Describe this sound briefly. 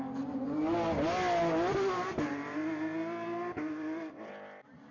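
Rally car engines revving hard as the cars brake and accelerate past, the engine note climbing and dropping with the gear changes. Several passes follow one another, with abrupt breaks between them.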